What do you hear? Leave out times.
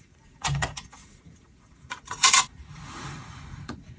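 Scattered clicks and clacks of plastic connectors and metal parts as SATA data and power cables are plugged into a hard drive in a small computer case.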